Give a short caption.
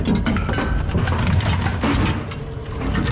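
Scrap metal clanking and scraping as a long rusted pipe is worked loose and pulled out of a load of junk, with repeated knocks and clatters.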